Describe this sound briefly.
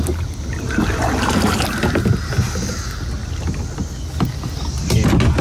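Double-bladed kayak paddle strokes dipping and pulling through calm lake water.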